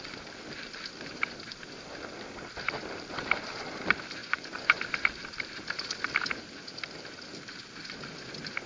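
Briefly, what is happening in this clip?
Mountain bike riding down a rocky dirt singletrack: steady tyre noise on the dirt, with the bike rattling and clattering in sharp clusters of clicks as it goes over rocks and roots.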